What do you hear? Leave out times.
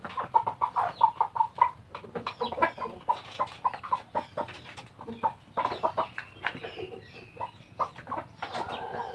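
Bangkok-type gamecock roosters clucking in short, quick runs.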